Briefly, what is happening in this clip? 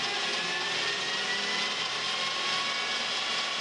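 Colchester metal lathe, run from an inverter, spinning up.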